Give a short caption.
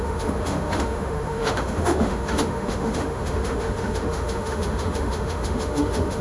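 Steady hum of laundry machinery with a constant tone.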